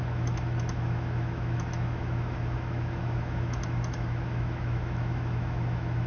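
Light clicks from the Amiga 2000's mouse or keyboard controls, coming in quick pairs about five times in the first four seconds, as the browser page is scrolled. Under them runs the computer's steady low electrical hum.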